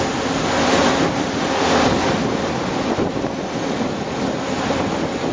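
Surf breaking and washing in the shallows, with wind buffeting the microphone in a steady, rough rush of noise.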